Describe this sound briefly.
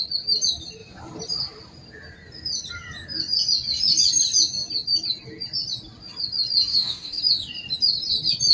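Small birds chirping.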